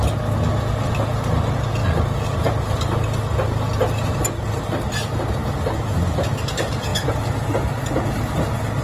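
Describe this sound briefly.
Caterpillar D9L crawler dozer's V12 diesel (CAT 3412) running steadily as the dozer drives forward on its steel tracks, with scattered sharp clicks and clanks from the track links.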